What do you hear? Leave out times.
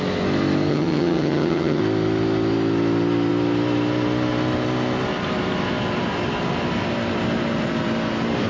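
Zontes G155 Scrambler's 155 cc single-cylinder engine pulling under way on the move.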